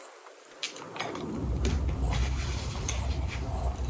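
Close-miked biting and chewing of a mouthful of food. A few crisp clicks come about a second in, then continuous chewing noise.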